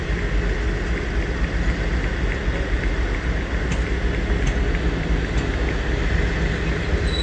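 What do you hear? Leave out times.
BR Class 56 diesel-electric locomotive's 16-cylinder Ruston-Paxman engine running with a steady low throb.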